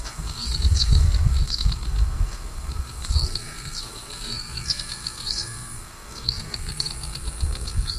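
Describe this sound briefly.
Background rumble with birds chirping.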